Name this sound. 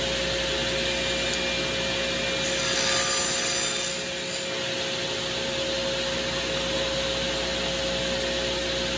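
table saw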